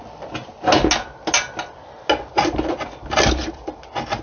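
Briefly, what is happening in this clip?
Draw knife cutting along an Osage orange bow stave in a series of short, rough scraping strokes, tearing the crumbly early wood off and down to the late wood of the growth ring that will be the bow's back.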